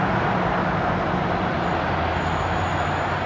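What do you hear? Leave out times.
Locomotive at the head of a train, standing or moving very slowly, giving a steady low drone.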